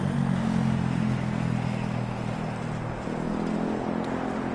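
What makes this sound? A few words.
vehicle engine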